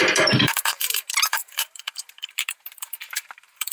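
Tools and small parts being handled on a wooden workbench: a brief louder handling sound at the start, then a run of irregular light clicks and rattles.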